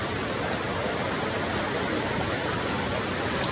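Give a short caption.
Shallow rocky stream rushing steadily over stones, a continuous even hiss of running water.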